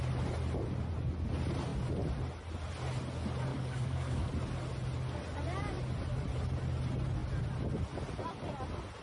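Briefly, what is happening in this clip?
A small passenger boat's engine running with a steady low hum, with water rushing along the hull and wind buffeting the microphone.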